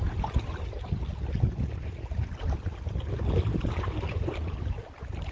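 Small waves lapping and splashing on choppy open water, with gusty wind rumbling on the microphone.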